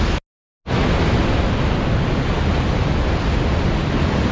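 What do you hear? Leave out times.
Whitewater of a mountain river cascade rushing steadily over boulders, a dense, even wash of water noise.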